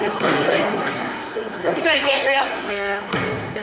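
Basketball bouncing on a hardwood gym floor: a few sharp bounces, two of them close together near the end, as the free-throw shooter dribbles before the shot. Spectators' voices echo in the gym.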